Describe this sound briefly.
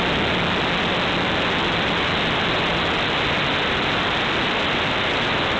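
Loud, steady rushing noise of air over the onboard camera of a radio-controlled model airplane in flight, with the plane's motor droning faintly underneath.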